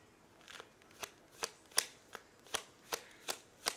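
A deck of tarot cards being shuffled by hand: a run of short, sharp card snaps, about three a second, starting about a second in.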